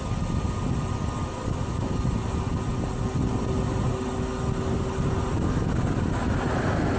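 Wind buffeting the microphone of a bicycle-mounted camera while riding, a low uneven rumble, with a brief hiss that swells and fades about six and a half seconds in.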